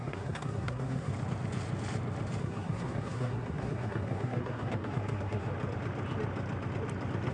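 Outboard motor on a small boat idling with a steady low hum, with a few sharp clicks near the start and one more about four and a half seconds in.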